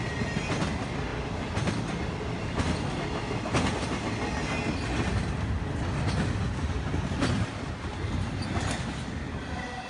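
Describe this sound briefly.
Intermodal freight cars rolling past close by: a steady rumble of steel wheels on rail, broken by irregular clicks and clanks as the trucks cross rail joints, with a faint wheel squeal at times.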